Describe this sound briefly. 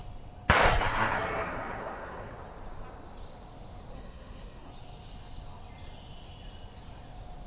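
Wild turkey hen putting, with short calls over a low steady rumble.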